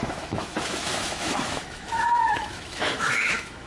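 Paper gift bag and tissue rustling and crinkling as a child pulls it open, in several bursts with small taps. A short, high, slightly bending call or voice sound cuts in about two seconds in.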